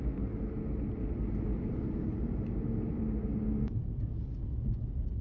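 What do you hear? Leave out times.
Car driving along a highway with a steady low road and engine rumble.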